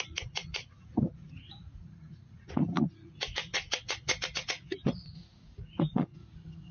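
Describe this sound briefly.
Quick runs of light, sharp taps and clicks with a few duller knocks, from hand tools working pins into a homemade speargun's trigger mechanism.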